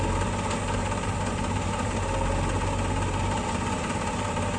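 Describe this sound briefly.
Diesel engines of a JCB 3DX backhoe loader and a farm tractor running steadily while the backhoe loads soil into the tractor's trailer.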